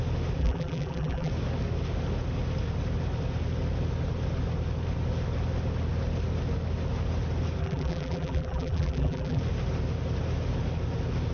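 Tour boat's engine running with a steady low drone, under a constant rush of wind and water noise.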